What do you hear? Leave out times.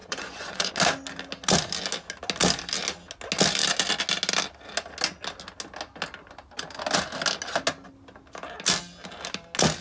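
Shōwa-era Yonezawa handheld pachinko toy being played: the spring plunger is snapped and small steel balls click and clatter off the pins and the clear plastic cover. Irregular sharp clicks, with a couple of longer stretches of dense rattling as balls run down through the pins.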